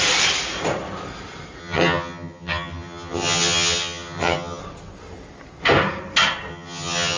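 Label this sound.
weight stack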